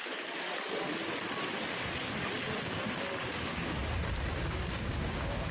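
Water of the Bethesda Fountain falling from its basins into the pool, a steady splashing rush like rain. A low rumble joins about three and a half seconds in.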